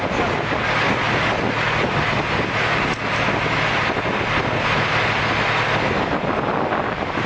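Heavy diesel machinery engine running steadily with a constant low hum, mixed with wind noise on the microphone.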